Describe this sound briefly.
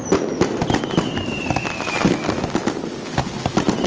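Aerial firework shells bursting in quick succession, a dense run of bangs and crackles.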